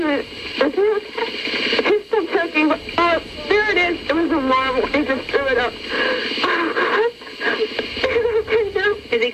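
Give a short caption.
A toddler crying in repeated high wails, with a thin, phone-line sound.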